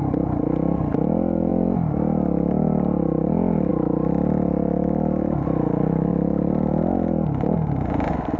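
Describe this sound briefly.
Enduro motorcycle engine running under load, its revs rising and falling again and again as the throttle is worked, with occasional sharp knocks and clatter.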